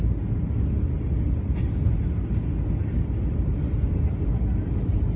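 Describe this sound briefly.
Airbus A320 passenger cabin noise on approach: a steady low rumble of engines and rushing air heard from a window seat over the wing.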